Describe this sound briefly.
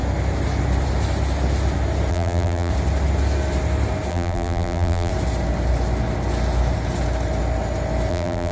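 Scania OmniCity single-deck bus under way, heard from inside the saloon.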